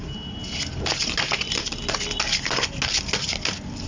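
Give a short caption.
A deck of tarot cards being shuffled by hand: a couple of soft taps.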